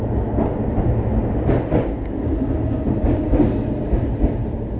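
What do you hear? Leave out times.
Running noise of a Meitetsu 3500 series electric train heard from just behind the cab: a steady low rumble with scattered clacks of wheels on the rails.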